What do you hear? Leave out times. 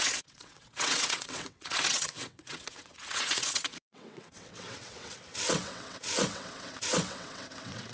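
Hands squeezing, stretching and poking slime: a series of sticky squishing and popping bursts, with short pauses between the runs.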